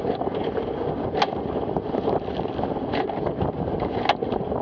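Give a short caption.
Wind buffeting an on-board camera microphone over the rush of water along a Fireball dinghy's hull at speed, with frequent sharp slaps and knocks as the hull hits the chop and spray strikes.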